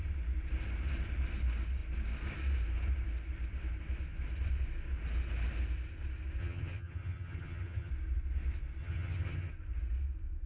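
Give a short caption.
Steady road and engine noise of a moving car, with a heavy, gusting wind rumble on the camera microphone.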